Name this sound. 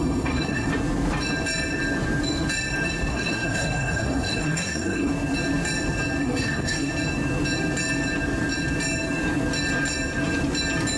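locomotive bell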